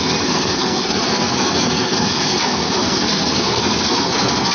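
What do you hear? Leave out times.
Paddy combine harvester's engine and machinery running steadily, growing gradually louder.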